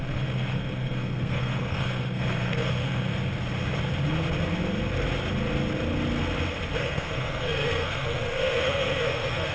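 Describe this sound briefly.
Chevy Avalanche's V8 with a Flowmaster exhaust, revving up and down under load as the lifted truck drives over soft sand dunes.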